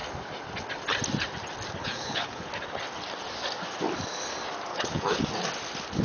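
Two Keeshond puppies play-fighting: short, scattered puppy noises mixed with scuffling and knocks.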